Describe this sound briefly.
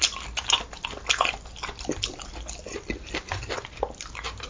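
Close-miked eating of bulgogi hot pot and kimchi: wet chewing with many small mouth clicks.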